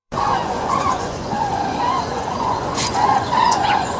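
A flock of common cranes calling in flight overhead: many overlapping, wavering trumpeting calls. The sound drops out for a moment just after the start, and there is a single click about three seconds in.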